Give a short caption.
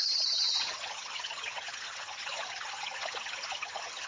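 Crested jay (cililin) giving loud, rapid rolling rattle calls.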